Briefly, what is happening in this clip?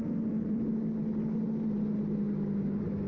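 Sport motorcycle engine heard from on board at track speed, with wind rush.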